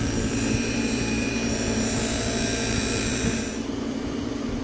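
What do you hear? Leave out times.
Motor-driven buffing wheel running with a steady hum.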